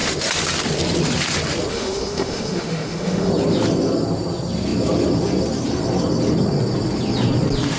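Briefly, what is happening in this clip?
Maize leaves and stalks rustling and crackling.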